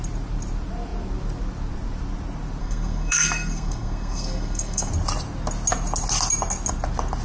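Metal spoon scraping and clinking against a stainless steel bowl as a dry, crumbly coconut and milk-powder mixture is stirred. There is one sharp ringing clink about three seconds in, then a run of quick clicks. A short low hum comes near the end.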